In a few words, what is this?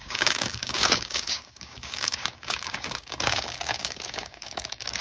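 plastic sleeve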